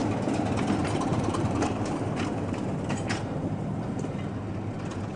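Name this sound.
diesel train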